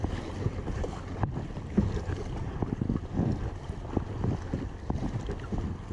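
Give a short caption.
Kayak on a river: rushing, splashing water and irregular paddle splashes, with wind buffeting the microphone.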